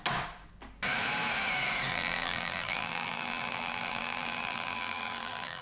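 A Philips food processor's motor blending a thick paste of dates, hazelnuts and cacao with almond milk, a steady loud run with a whine. It starts about half a second in, after a couple of short knocks, and cuts off just before the end.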